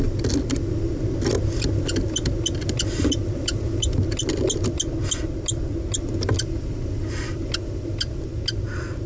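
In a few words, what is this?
kestrel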